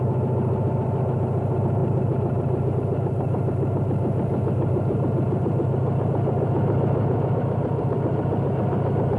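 A vehicle engine running steadily at an even speed, a constant low drone with a fast regular pulse.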